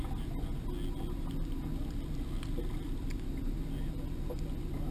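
Fishing boat under way at trolling speed: a steady low rumble of motor and water against the hull, with a few light ticks and knocks.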